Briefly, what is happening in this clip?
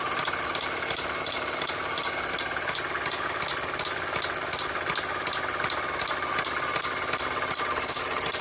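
Jensen 25GR toy live-steam engine running under steam and driving a line shaft of belt-driven miniature machines: a steady mechanical whir with a high steam hiss.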